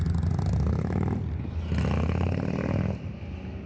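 Harley-Davidson V-twin motorcycles accelerating away down the road. The engine note comes in two loud pulls with a short dip between them, then falls away sharply about three seconds in as the bikes ride off.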